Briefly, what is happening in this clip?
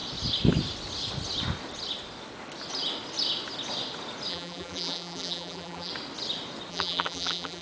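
A horse walks on arena sand with scattered soft hoof and tack clicks, under repeated high chirping.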